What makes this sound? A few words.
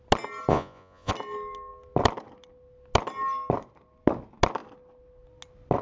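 pistol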